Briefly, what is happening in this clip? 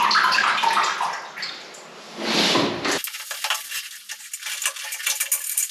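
Water running through a hose connected to a valve on the heating pipework, with knocks and clatter of the fittings being handled.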